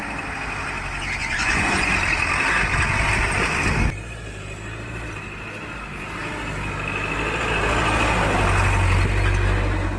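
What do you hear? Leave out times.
Diesel tipper lorry engines running and pulling away.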